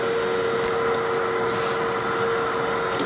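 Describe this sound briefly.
Fantom Fury upright vacuum cleaner running steadily, a constant motor hum with a high steady tone, as suction is drawn through its hose and wand along the carpet.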